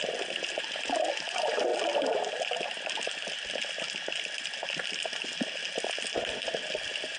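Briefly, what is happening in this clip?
Underwater ambience at the seabed: a steady hiss under a dense, irregular crackle of small clicks and pops.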